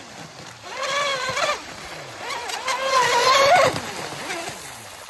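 RC speedboat's brushless electric motor, a 4074 2250 kV on 6S, whining in two main bursts, its pitch rising and falling with the throttle.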